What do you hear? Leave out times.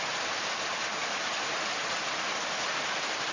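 Heavy hail mixed with rain pelting down on the ground, plants and cars, a steady, dense hiss of countless small impacts.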